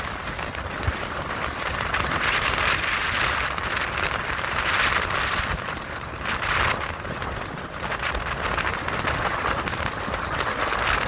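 Strong wind of over 30 knots buffeting the microphone: a low rumble under a rushing hiss that swells and eases in gusts every couple of seconds.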